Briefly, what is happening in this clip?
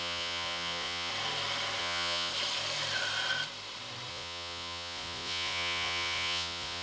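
Bench grinder converted to a 2x42 belt grinder, its belt grinding a small metal bar pressed against the small contact wheel with a steady, rasping noise.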